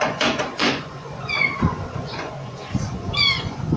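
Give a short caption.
Cat meowing.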